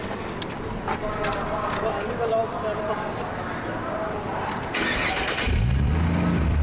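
High-powered six-cylinder car engine starting: a short crank about four and a half seconds in, then it catches with a loud rise and fall in revs and settles into a steady idle near the end.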